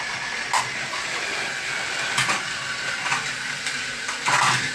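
Steady whir of small battery-powered Thomas toy trains running on plastic track, with about four sharp plastic clicks as toy train cars are handled and coupled, the loudest near the end.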